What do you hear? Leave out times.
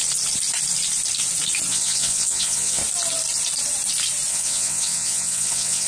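Chopped garlic frying in hot oil in a pan.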